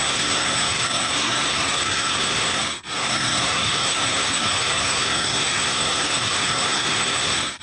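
Steady hiss of recording noise, with a few faint steady high tones in it and no other sound; it cuts out for an instant about two and a half seconds in.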